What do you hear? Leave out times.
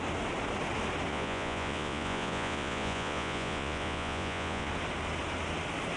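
Ocean waves breaking on the beach: a steady rush of surf with no distinct individual breakers.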